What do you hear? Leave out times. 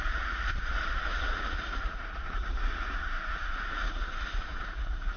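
Wind buffeting the microphone of a pole-held camera while a snowboard slides and carves over packed snow, its base and edges hissing steadily.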